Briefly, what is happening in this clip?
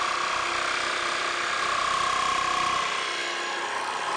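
Milwaukee FUEL cordless jigsaw running steadily as its blade cuts a circular hole in a plywood panel, with a held whine in its motor note that shifts slightly as the cut follows the curve.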